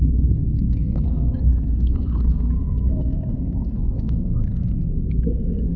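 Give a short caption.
Low, steady rumbling drone with faint eerie tones that waver and slide in pitch above it.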